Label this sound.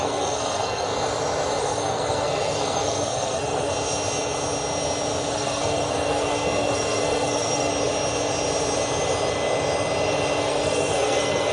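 jet engine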